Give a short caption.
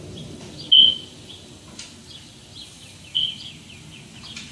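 Small outdoor birds chirping and twittering.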